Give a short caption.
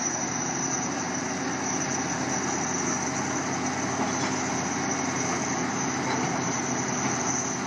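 Shantui SD32D crawler bulldozer running steadily as it pushes rock, its diesel engine under load.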